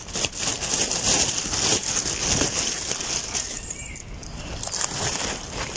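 Dry leaf litter rustling and crackling underfoot, in irregular scattered crackles over a steady high hiss.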